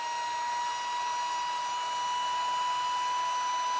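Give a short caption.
Handheld corded electric air pump inflating an air mattress.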